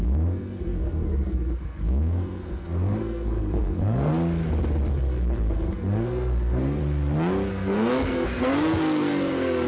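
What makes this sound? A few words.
car exhaust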